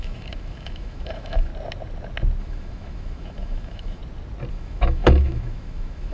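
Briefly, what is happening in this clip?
Underwater sound picked up by a submerged camera.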